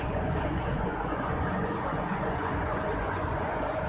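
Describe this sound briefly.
Steady running noise of a cow shed's cooling system: electric fans humming with a faint steady tone while water sprinklers spray over the stalls.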